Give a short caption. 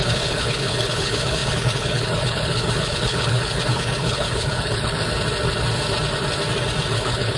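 Hot-spring geyser spouting steam and hot water from a vent in the ground: a loud, steady rushing sound with a deep rumble underneath, unbroken throughout.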